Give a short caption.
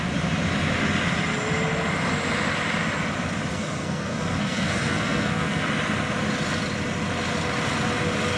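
John Deere 9520RX tracked tractor's 13.5-litre PowerTech diesel engine running steadily under load as it pulls a loaded fertilizer spreader.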